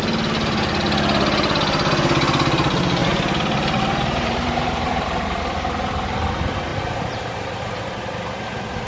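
A vehicle passing by, its low mechanical hum swelling to a peak about two seconds in and then slowly fading.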